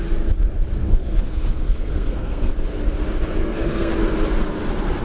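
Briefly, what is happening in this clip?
Fendt 414 tractor engine running as the tractor drives past hauling a loaded manure trailer: a steady low engine note.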